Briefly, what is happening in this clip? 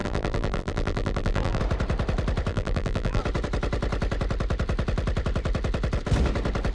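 Rapid automatic gunfire in long, sustained bursts.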